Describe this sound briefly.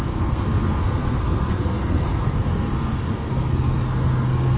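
1978 BMW Alpina B7 Turbo coupe's turbocharged straight-six running as the car drives along, over a steady road and tyre rumble.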